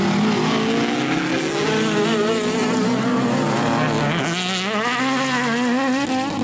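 Several circuit-racing saloon cars' engines running hard at once as the pack passes, their pitch rising and dipping as they accelerate and lift, with a marked dip and climb again about halfway through.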